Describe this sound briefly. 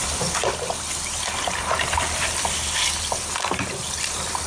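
Hands swishing and splashing in a bowl of water, with small drips and wet clicks as a toy is worked loose.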